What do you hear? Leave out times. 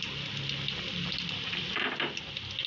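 Breadcrumb-coated corn dogs frying in hot oil in a pan.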